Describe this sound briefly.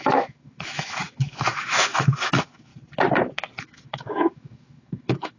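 Hands opening a sealed trading card box and taking out the cards: scattered rustles, scrapes and clicks of cardboard and plastic.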